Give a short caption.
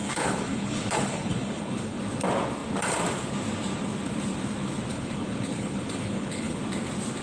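Cleaver chopping carrots on a wooden cutting board.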